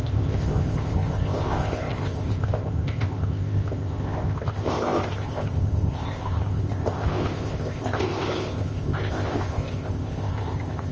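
Low, steady drone of a distant motorboat engine, with small waves lapping at the shore in soft washes every second or two.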